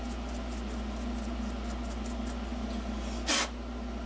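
A steady low background hum, with faint light scratching as a small hand tool works on an aluminium capacitor can, and one short rasping scrape about three and a half seconds in.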